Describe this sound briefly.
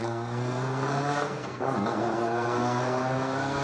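Mitsubishi Lancer Evolution rally car's turbocharged four-cylinder engine accelerating hard out of a turn.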